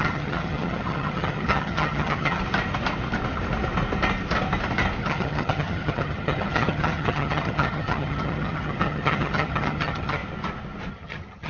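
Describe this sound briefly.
Passing train coaches rolling by with a steady rumble and wheel clicks.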